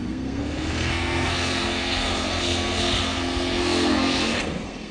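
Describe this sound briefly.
Formula Offroad buggy's engine revving up and holding at high revs on a steep dirt hill climb, with a dense hiss of spraying dirt.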